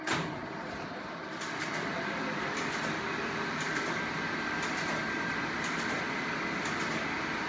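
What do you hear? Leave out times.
Rebuilt wartime Bombe code-breaking machine starting up and running: its electric motor drives the rows of drums round, cycling through Enigma rotor positions in search of a possible setting.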